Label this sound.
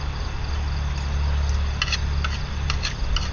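spoon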